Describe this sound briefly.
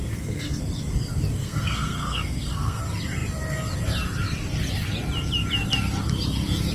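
Several birds chirping and calling in short, often repeated notes, over a steady low rumble.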